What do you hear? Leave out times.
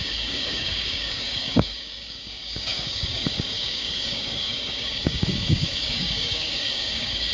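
SECR P class 0-6-0 tank locomotive 'Bluebell' running slowly into a station with its coaches. A steady hiss of escaping steam grows louder as it nears, over the low rumble and knocking of its wheels on the rails.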